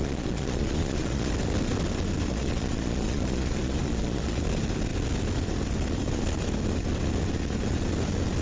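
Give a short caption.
Harley-Davidson Low Rider S's 117 cubic-inch V-twin running at steady highway cruising speed, mixed with the rush of wind over a helmet-mounted microphone. The drone holds an even level with no gear changes or revving.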